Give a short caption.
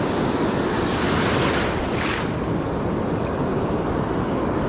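Ocean surf washing around the shallows with wind buffeting the microphone, a steady rushing noise.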